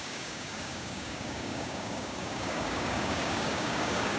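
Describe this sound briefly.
Surf breaking on a sandy beach and washing up the shore, swelling and easing with each wave.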